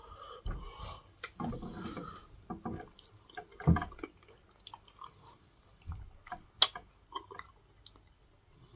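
A person chewing and eating soft cocoyam fufu with soup by hand, with scattered wet mouth clicks and one sharp click about six and a half seconds in.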